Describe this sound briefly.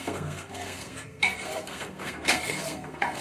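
A basting brush rubbing oil over a round, ribbed metal grill pan, with a few light metallic clinks of kitchenware.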